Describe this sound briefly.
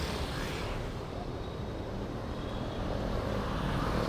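Road traffic heard from a moving bicycle, with wind rumbling on the microphone.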